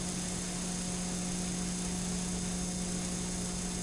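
Steady electrical hum with faint hiss on the blank soundtrack of an old videotape transfer, with two brief clicks, one right at the start and one about one and a half seconds in.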